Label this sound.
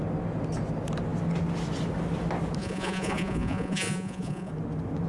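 door latch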